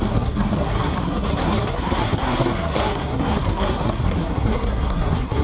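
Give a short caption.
BMW K75 three-cylinder motorcycle running steadily at road speed, its engine note under a constant rush of wind buffeting the microphone.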